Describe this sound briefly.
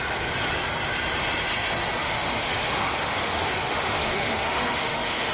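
Twin turbofan jet engines of an Air India Airbus A320-family airliner at takeoff power, a steady loud roar as it rolls down the runway and climbs away.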